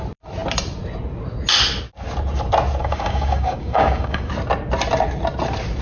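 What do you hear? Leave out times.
T25 Torx screwdriver backing screws out of an electric scooter's aluminium frame by hand: a handful of scattered metallic clicks and clinks of tool and screws.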